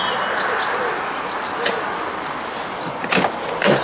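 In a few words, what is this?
car door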